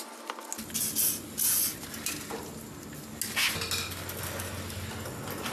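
Workshop handling noises around a VW transmission: a few short hisses and light metallic clicks and clinks as it is wiped with a rag and shifted on its dolly, over a low steady hum.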